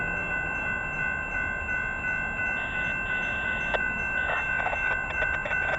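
Railroad crossing warning bell ringing steadily as the crossing activates, warning of an approaching train. A sharp click sounds about three and a half seconds in.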